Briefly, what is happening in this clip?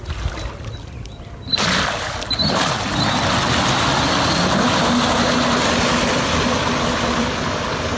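Remote-controlled motorized lifebuoy driving through the water: a steady rush and spray of water from its jets, with a faint steady motor hum.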